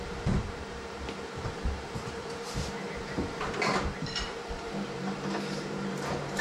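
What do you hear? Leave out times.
Clicks and knocks of buttons and faders being worked on a DMX lighting console.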